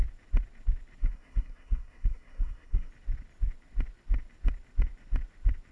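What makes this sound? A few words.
footsteps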